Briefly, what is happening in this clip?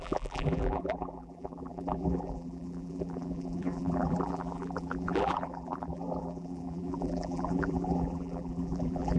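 Underwater sound through a camera housing: muffled water noise and gurgling with scattered sharp clicks and knocks.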